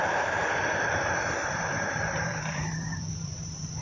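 A long, slow exhale, a soft rush of breath that fades away over about three seconds, as part of a guided deep-breathing exercise.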